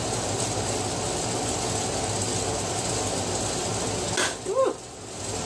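Hot vinegar brine poured from a stainless steel saucepan through a plastic funnel into a jar of sliced cucumbers, a steady rushing noise. About four seconds in, a sharp knock as the saucepan is set down, then a brief pitched sound.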